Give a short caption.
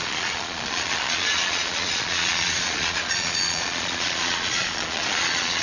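A freight train of covered hopper cars rolls slowly past close by. The steel wheels clatter over the rail joints, with short high-pitched squeals from the wheels now and then.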